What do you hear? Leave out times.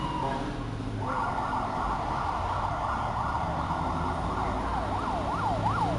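Police car siren.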